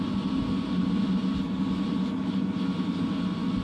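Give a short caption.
Waste oil burner with forced air supply firing in the melting furnace: a steady roar with a faint steady whine over it.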